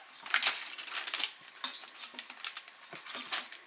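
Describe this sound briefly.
A litter of young Weimaraner puppies scrabbling and playing: a busy patter of claws scratching and scuffling on bedding and newspaper, with paper rustling and brief puppy noises.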